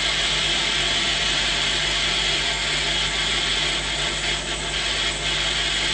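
Pen blowtorch flame hissing steadily as it heats an SMA connector and semi-rigid coax, reflowing the solder around the joint.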